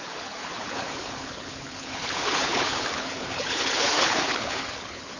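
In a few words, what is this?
noise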